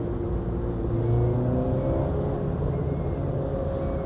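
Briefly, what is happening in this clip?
Steady low rumble of road traffic.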